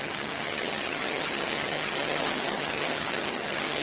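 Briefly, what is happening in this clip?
Steady downpour of monsoon rain, an even wash of noise.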